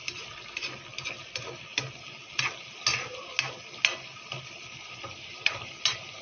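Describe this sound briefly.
A spatula knocking and scraping against a wok while stir-frying vegetables and tofu, about fifteen irregular clacks over a steady sizzle.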